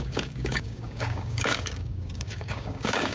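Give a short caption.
Split firewood sticks knocking together as they are stacked by hand: a series of light wooden knocks.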